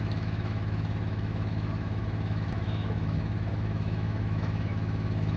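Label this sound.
engine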